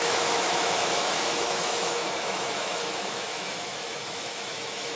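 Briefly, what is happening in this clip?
JR Freight EF64 1000-series DC electric locomotive moving slowly past at close range.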